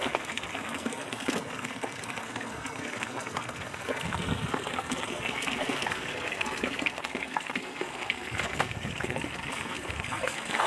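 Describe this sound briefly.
Steady rush of running water in a shallow, mostly drained concrete fish pond, with scattered splashes as a hand net is swept through the water.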